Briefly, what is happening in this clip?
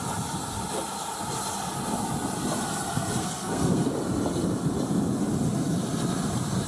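SR West Country class 4-6-2 steam locomotive 34027 'Taw Valley' moving slowly light engine, steam hissing from around its cylinders.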